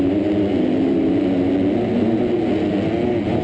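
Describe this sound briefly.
A pack of four-stroke motocross bikes at full race pace, heard from a rider's helmet.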